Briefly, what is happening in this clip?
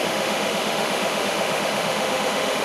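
Diesel engine of a Mercedes-Benz loader-crane truck running steadily, with a constant hum, driving the crane's hydraulics while it lowers a heavy load.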